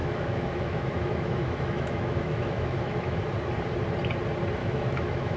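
Steady mechanical hum of a running household appliance or fan, with a faint whine in it, and a few faint clicks from someone chewing a mouthful of food.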